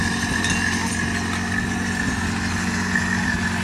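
Portable fire pump's engine running steadily, with a steady high whine above the engine note.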